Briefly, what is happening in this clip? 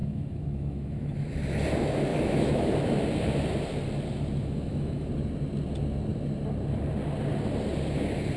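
A 2013 Jeep Wrangler JK's 3.6-litre V6 idling steadily, with gusts of wind buffeting the microphone.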